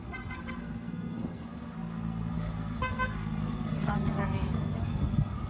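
A yellow privately owned bus passing on the road, its engine drone growing louder as it approaches. A vehicle horn gives two short toots, one about half a second in and one about three seconds in.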